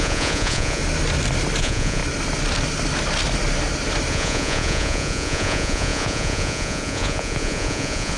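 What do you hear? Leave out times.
Suzuki V-Strom 650's 645 cc V-twin running as the bike is ridden on a gravel trail, under a steady rush of noise with frequent sharp clicks of gravel under the tyres.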